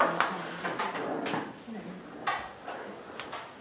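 Folded paper being handled and worked by hand: a series of sharp clicks and rustles, spaced irregularly.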